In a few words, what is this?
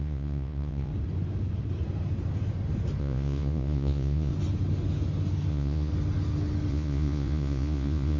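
locomotive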